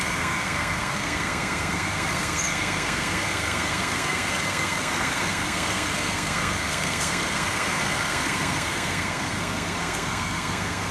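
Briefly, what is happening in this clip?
Textile waste recycling line, with its openers, cleaners and carding rolls, running at full speed.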